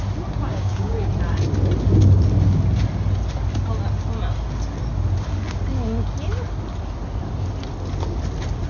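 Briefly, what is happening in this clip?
Metal clinks and rattles from handling a wire transfer cage and catch nets, over a steady low rumble.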